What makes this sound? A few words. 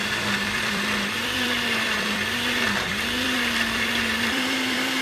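blender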